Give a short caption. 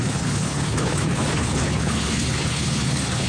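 Engine and road noise heard from inside a moving car: a steady engine hum whose pitch shifts a few times, over continuous tyre and wind noise.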